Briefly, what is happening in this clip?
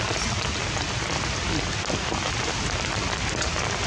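Steady rain falling on forest foliage, an even hiss dotted with many scattered drop clicks.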